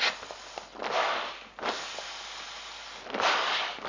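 Built-in foot pump of an inflatable sleeping mat pressed with a shoe, air rushing through it with each stroke, three times, along with crinkling of the mat's nylon fabric.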